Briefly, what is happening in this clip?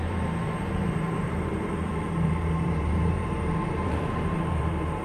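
Class 802 bi-mode train pulling away on its underfloor diesel engines.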